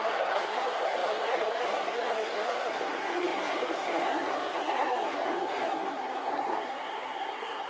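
Electric train running past on an elevated track. Its motor whine is a set of steady tones slowly dropping in pitch over a rolling rumble, fading toward the end.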